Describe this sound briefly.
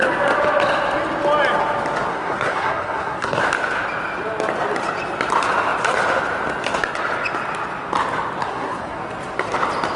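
Pickleball paddles striking the hollow plastic ball, a series of sharp pops at irregular intervals from the near court and other courts, over the murmur of many players' voices in a large air-supported dome.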